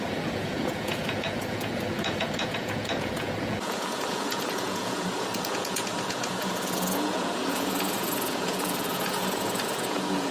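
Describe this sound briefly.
Thin metal blade scraping rust scale off a corroded steel steering tie rod end held in a vise.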